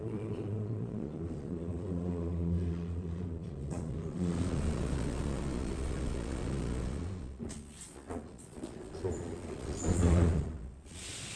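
Metrovagonmash 81-717 metro car running and braking to a stop in the station, with a low hum and wheel noise, then a loud rush until it halts. About nine and a half seconds in, the pneumatic sliding doors open with a loud clunk, followed by a short hiss of air.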